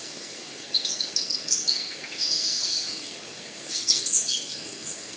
Soundscapes > Nature
19 10 25 Autumnal check
Autumn has begun and I went to check which species have not abandoned the territory. Stationary and aquatic birds